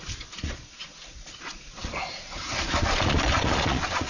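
Cleaning rag wiping down the body and top handle of a Husqvarna 272 XP chainsaw. A few faint handling clicks come first, then quick, rough rubbing strokes start about one and a half seconds in and grow louder after three.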